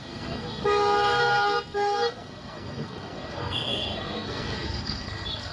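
A vehicle horn sounds twice over street traffic noise: a long blast of about a second, then a short one.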